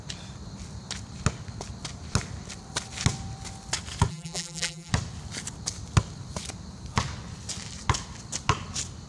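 Football juggled with the outside of the left foot: a series of sharp kicks, about one a second, nine touches, with the last two coming quicker before the touches stop.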